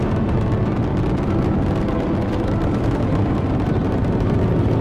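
Rocket engines firing: a steady, loud rumble with hiss, unchanging throughout.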